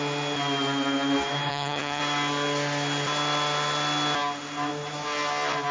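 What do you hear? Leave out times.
A few clicks from a quick-grip bar clamp being squeezed tight on wood.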